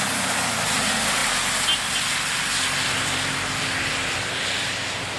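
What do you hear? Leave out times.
Motorway traffic, trucks and cars passing with tyre noise and engine drone.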